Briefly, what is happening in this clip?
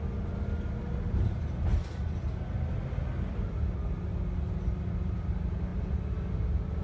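Cabin ride noise of a 2006 Blue Bird Ultra LF CNG transit bus under way: its Cummins Westport natural-gas drivetrain gives a steady low drone with a faint whine that slowly rises and falls. Scattered short rattles and knocks from the body come through.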